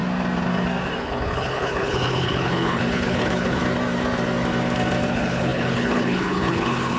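Kubota compact tractor's diesel engine running steadily while the loader pushes into brush. The engine note dips about half a second in, then steadies again.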